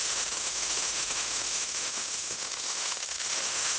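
Thin clear plastic packaging bag crinkling and crackling continuously as it is squeezed and pulled at by hand in an effort to tear it open.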